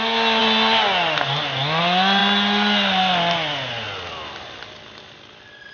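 Two-stroke chainsaw revving up, easing off for a moment about a second in, revving up again, then winding down and fading out.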